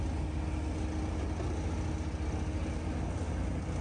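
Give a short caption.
Kobelco SK200 hydraulic excavator's diesel engine running steadily as it digs, with a few sharp knocks scattered through.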